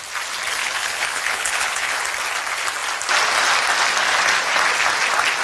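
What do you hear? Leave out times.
Audience applauding.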